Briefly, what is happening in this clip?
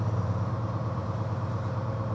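Freightliner Class 70 diesel locomotive's GE PowerHaul V16 engine running with a steady drone.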